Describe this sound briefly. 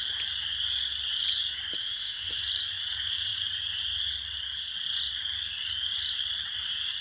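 A dense chorus of frogs calling, a continuous high-pitched trilling that pulses slightly, over a low wind rumble.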